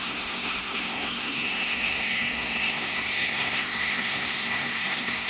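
Electric nail drill running steadily, its small pointed bit grinding against the fingernail along the cuticle: a constant motor whir with a high hissing buzz.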